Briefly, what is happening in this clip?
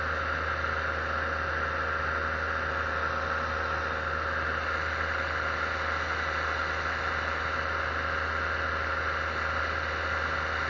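Paramotor engine and propeller running steadily at constant cruise throttle in level flight, a continuous drone with no change in pitch or level.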